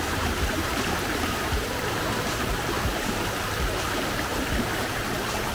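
Shallow, fast-flowing river running over a stony bed: a steady rush of water.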